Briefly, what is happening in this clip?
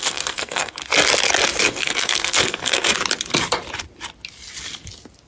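Plastic crinkling and crackling as a plastic sequin box and a clay-filled plastic piping bag are handled and squeezed.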